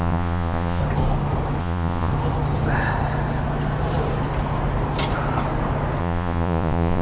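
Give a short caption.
Busy street traffic with a steady low hum underneath, and faint voices of people nearby.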